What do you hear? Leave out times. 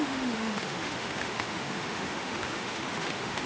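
Rain falling as a steady hiss.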